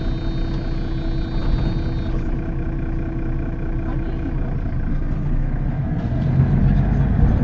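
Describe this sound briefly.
Mercedes-Benz Citaro city bus diesel engine idling at a stop.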